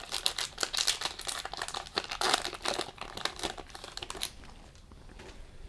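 Foil trading-card pack wrapper being torn open and crinkled as the cards are slid out. The crinkling stops about four seconds in.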